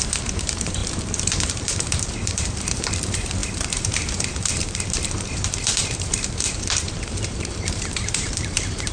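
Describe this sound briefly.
Wood fire crackling in a fireplace.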